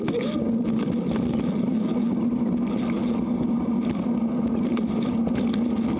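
Bicycle rolling along a paved path at a steady speed: a steady hum from the wheels and drive, whose pitch follows road speed, settles in about half a second in. Wind hisses on the bike-mounted microphone.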